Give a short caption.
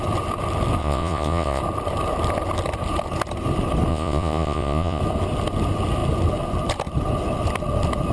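Mountain bike descending fast on a gravel dirt track: a steady rumble of tyres rolling over loose gravel, with wind buffeting the microphone and many small clicks and rattles from the bike.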